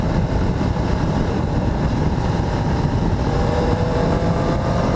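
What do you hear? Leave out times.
Motorcycle engine heard from on board while riding, with heavy wind rush on the microphone. The engine pitch falls and rises several times as the bike slows and speeds up.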